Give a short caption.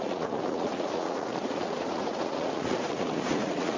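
Pacific Ocean surf breaking on the beach, mixed with wind buffeting the microphone: a loud, steady rush.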